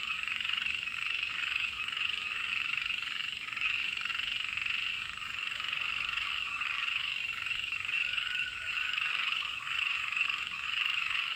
水上巷, 埔里鎮桃米里, Taiwan - Frogs chirping
Frogs chirping
Zoom H2n MS+XY
Puli Township, 水上巷28號, 7 June, 19:26